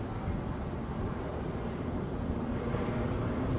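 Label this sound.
falcon chick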